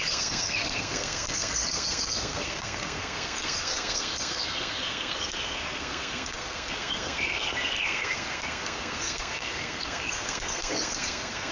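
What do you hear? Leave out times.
Birds chirping and singing off and on over a faint, steady outdoor background, with now and then a small sharp click or rustle from hands binding feathers onto a wooden arrow shaft with thin cord.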